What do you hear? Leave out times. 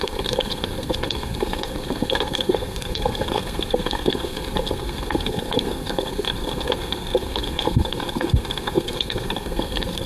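Underwater reef ambience: a dense, irregular crackle of small clicks and pops, with a faint steady whine beneath.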